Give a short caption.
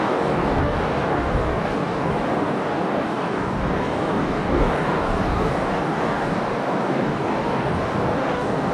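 Water rushing over a river weir: a steady, even rush of white water.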